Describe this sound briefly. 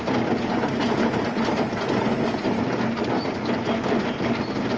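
Heavy rain falling on a corrugated zinc roof: a dense, steady patter of countless drops on the metal sheets, with no thunder.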